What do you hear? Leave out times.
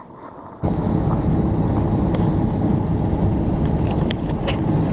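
Skateboard wheels rolling on pavement, with sharp clacks from tricks and landings, recorded close to the board.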